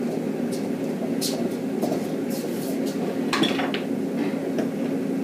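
Scattered light clinks and clicks of kitchen items being handled, over a steady low hum, with one sharper knock about three and a half seconds in.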